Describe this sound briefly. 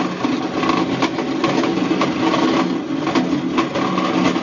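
Rail coaster sled running along its steel tube track, a loud steady rumble of wheels on rail with continual rattling. It starts abruptly.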